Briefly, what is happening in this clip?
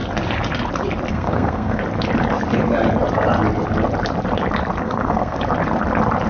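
Miso and salmon sinigang broth boiling hard in a wide pan, a steady bubbling with many small pops, brought to the boil before seasoning.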